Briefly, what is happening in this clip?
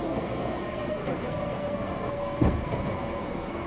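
Electric train heard from inside the car while running at speed: a steady motor whine over the rumble of the wheels on the rails.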